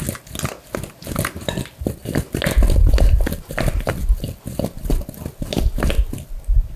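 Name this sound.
potatoes in bowl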